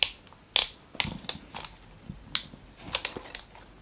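Plastic wrapping on a toy box crackling in short, sharp, irregular crinkles as fingernails pick at it to peel it open.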